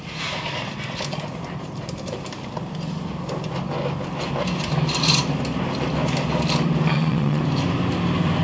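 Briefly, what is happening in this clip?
Mountain bike chain being scrubbed with a cloth soaked in vinegar and dish soap cleaning solution.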